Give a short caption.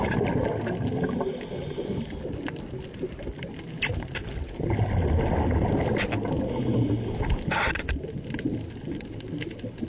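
Scuba diver breathing underwater through a regulator.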